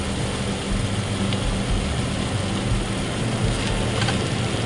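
Marinated pork bulgogi sizzling steadily in a hot nonstick frying pan as green onions are stirred through it, with a couple of light clicks about four seconds in.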